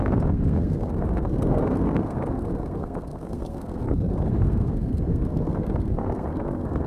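Wind rushing over the microphone, with the rumble of a bicycle's tyres on rough, patched tarmac as it rolls downhill. The rush eases a little about one and a half seconds in and picks up again about three and a half seconds in.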